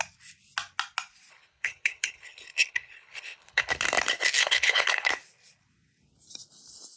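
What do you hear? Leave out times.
Velcro pads on a plastic toy pomegranate ripping apart in several crackling bursts as its halves are pulled open, with clicks and taps of the plastic pieces being handled in between.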